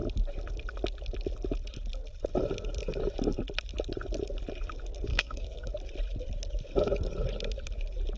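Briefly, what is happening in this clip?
Underwater recording.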